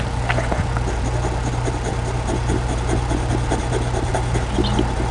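Dull black coloured pencil scratching on drawing paper in short, repeated colouring strokes, faint, over a steady low hum.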